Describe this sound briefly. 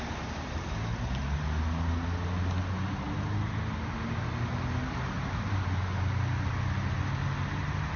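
Vehicle and traffic noise: a steady low rumble throughout.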